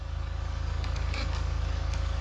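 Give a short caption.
Pneumatic brad nailer firing into wooden window trim.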